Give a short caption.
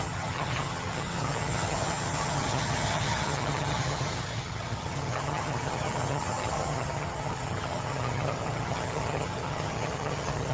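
Caterpillar 953D track loader's diesel engine running steadily while it moves and works its bucket, with a whine that rises and falls.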